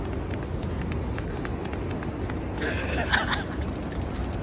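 Wind and road noise from a moving car, a steady low rumble, with one short higher-pitched sound about three seconds in.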